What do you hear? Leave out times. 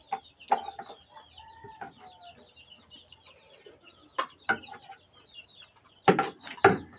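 Chickens clucking, with close eating noises: frequent sharp clicks and smacks of chewing and handling food. A steady high chirping runs underneath.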